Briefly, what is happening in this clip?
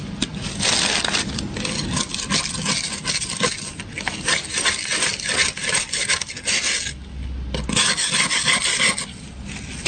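A white plastic scraper scraping thick frost and ice off a freezer's inner walls, close up, in quick repeated rasping strokes.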